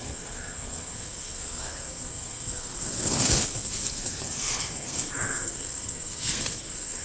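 Steady high-pitched chirring of crickets, with short chirping notes every second or so. A brief noisy swell comes about three and a half seconds in as a handful of rice is eaten, and a smaller one near six and a half seconds.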